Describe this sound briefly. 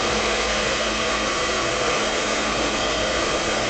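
Steady rush of blown air drying a chip carrier after its IPA rinse, with a faint low hum under it.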